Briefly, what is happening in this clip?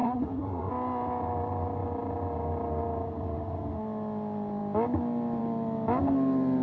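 Kawasaki ZX-25R's 250 cc inline-four through a Leo Vince GP Corsa Evo short full-system exhaust, very loud while riding: the revs fall and climb again and again, jumping at each gear change with a sharp crack.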